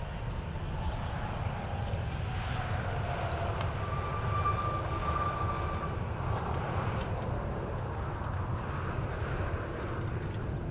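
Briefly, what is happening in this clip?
Boeing 737 business jet's twin CFM56 turbofans running as it rolls out on the runway after touchdown, spoilers deployed.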